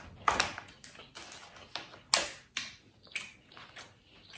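Wet, sticky eating sounds of a mouthful of lobster tail meat in spicy Cajun sauce being chewed, along with sauced fingers handling the lobster tails. They come as short, irregular clicks and smacks, the loudest about half a second and two and a half seconds in.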